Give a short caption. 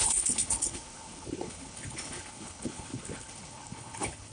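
JCB backhoe loader working, its diesel engine giving a faint steady hum under repeated bursts of rapid, sharp clattering clicks.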